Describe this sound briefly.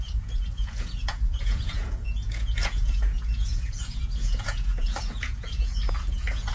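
King quail chicks and adults pecking at seed and greens in plastic feed bowls: a scatter of quick taps and clicks, with soft chirps.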